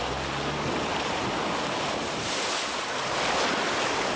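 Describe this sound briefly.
Water rushing and splashing as a four-wheel-drive vehicle pushes through a flooded track, with its engine running underneath.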